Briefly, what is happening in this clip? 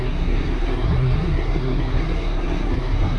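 New Holland TT4.65 tractor's diesel engine running steadily under load while pulling a mounted plough, heard from inside the cab.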